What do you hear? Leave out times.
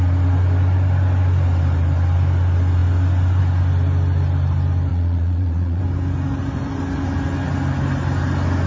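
Large Komatsu mining excavator's engine running steadily under load as it digs and swings a full bucket.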